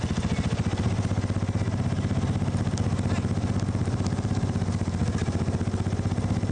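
Side-by-side UTV engine running steadily as the machine drives along, with a fast, even throb.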